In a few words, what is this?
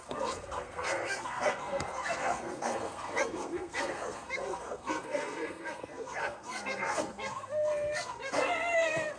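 dog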